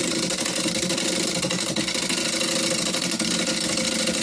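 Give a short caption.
Bowl gouge cutting a spinning honey locust bowl blank on a wood lathe at about 860 rpm: a loud, rapid, chattering rasp, because the uneven half-log blank is cut only in places on each turn.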